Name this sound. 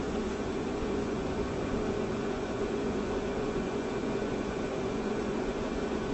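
hum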